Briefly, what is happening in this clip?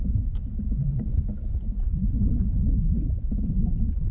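Wind buffeting the microphone of a boat-mounted camera: a loud low rumble that keeps swelling and dipping, with a faint thin high tone running steadily underneath.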